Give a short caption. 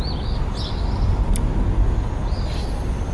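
Steady low rumble of highway traffic.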